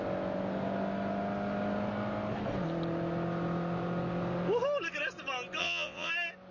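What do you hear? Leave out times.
A car engine accelerating hard at full throttle in a street race.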